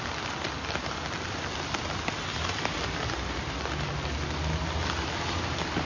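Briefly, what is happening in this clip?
Steady rain falling on pavement: an even hiss scattered with the ticks of single drops.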